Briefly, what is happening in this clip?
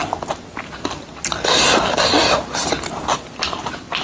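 Close-miked chewing and crunching of food eaten by hand: many sharp short clicks.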